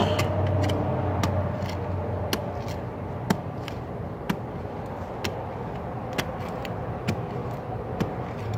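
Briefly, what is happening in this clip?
A hand trowel digging into dry, hard, clumpy soil.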